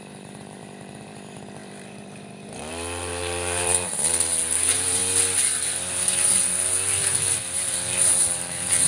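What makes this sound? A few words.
brush cutter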